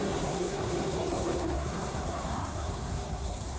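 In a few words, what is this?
car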